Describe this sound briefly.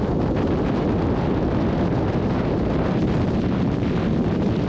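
Loud, steady wind rush buffeting the microphone of a Suzuki GSX1300R Hayabusa motorcycle at motorway speed.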